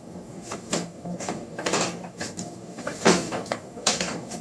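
Brown paper shopping bag crinkling and rustling in irregular sharp bursts as a cat moves about inside it, the loudest rustles a little after three seconds and near four seconds.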